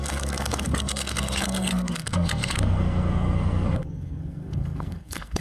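A car tyre crushing plastic toothpick containers full of wooden toothpicks: a dense run of sharp cracks and snaps as the plastic shatters and the toothpicks splinter, over the car engine's low running. The cracking stops about two and a half seconds in, giving way to a brief hiss and then a few scattered clicks.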